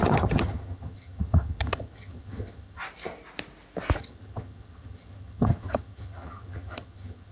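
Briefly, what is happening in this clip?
Handling noise from a hand-held camera being moved.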